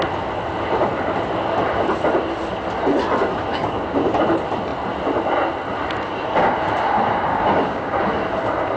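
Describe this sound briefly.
E217-series electric train running at speed, heard from inside the leading car: a steady rumble of wheels on rail with scattered, irregular clacks from the wheels over the track.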